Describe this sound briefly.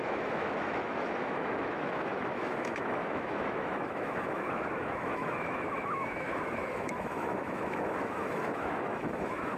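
Wind rushing over the camera microphone of a mountain bike descending a dirt singletrack through brush, steady and loud.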